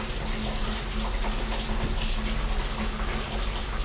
refrath, lustheide, garagenabfluss bei regen
garagenabfluss und dach bei starkem regen
soundmap nrw - social ambiences - sound in public spaces - in & outdoor nearfield recordings